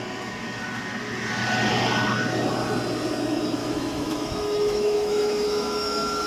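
Rectifier cooling fans in a ZTE telecom power cabinet whirring steadily. The whir grows louder about two seconds in, and steady whining tones join it about five seconds in.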